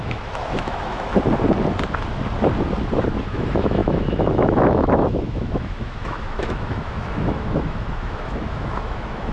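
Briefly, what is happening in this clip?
Wind buffeting the microphone: a rough, rumbling noise that swells and falls in uneven gusts, with a few faint clicks.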